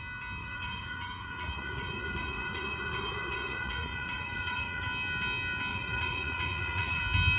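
Railroad grade-crossing warning bell ringing steadily in evenly repeated strokes, the sign that the crossing is activated for an approaching train. A low rumble builds from about seven and a half seconds in as the train draws near.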